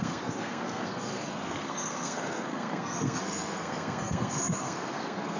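Steady outdoor background noise with a handful of scattered dull thumps and faint high chirps.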